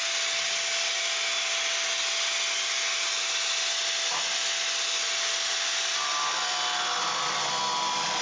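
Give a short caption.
Corded angle grinder with a thin cutoff wheel cutting through the rusty sheet-steel side of an old International pickup bed, running steadily with a constant whine.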